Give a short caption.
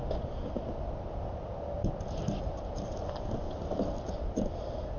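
Glass-handling knocks and clunks as a removed car windshield is carried and lowered into the back of a work van: several sharp knocks over steady background noise.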